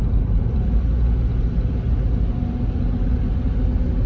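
Steady in-cabin road noise from a moving car: low engine and tyre rumble at cruising speed.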